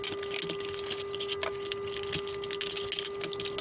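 Hands opening a cardboard box and handling the packaging and parts: a busy run of small clicks, taps and rustles, over a steady hum.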